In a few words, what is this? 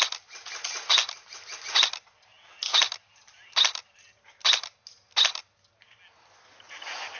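airsoft gun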